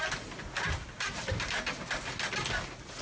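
Creaks, light knocks and bedding rustle from a wooden bunk bed as someone gets off the top bunk and climbs down its ladder, a scatter of short irregular sounds.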